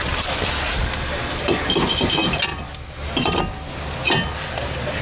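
Metal clinks and light knocks as a Toyota Camry front brake rotor is fitted over the wheel studs onto the hub: a quick run of clinks, then two more single clinks, the last one the loudest.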